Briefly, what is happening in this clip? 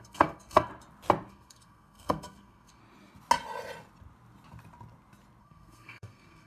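Cleaver chopping through slices of beef ham sausage onto a wooden cutting board.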